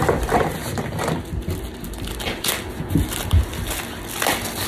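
Packaging crinkling and tearing as it is pulled off a rolled yoga mat, with sharper crackles about two and a half and four and a half seconds in.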